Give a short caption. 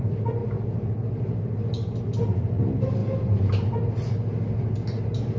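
A steady low hum of room noise.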